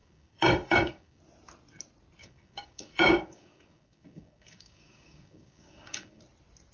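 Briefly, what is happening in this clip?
Short knocks and clinks of glass dishware as sauced vegetable pieces are set into a glass baking dish and the glass bowl beside it is handled.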